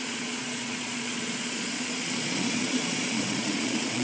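Car engine idling steadily while the front wheels are steered, with a second, lower hum joining in a little past halfway through.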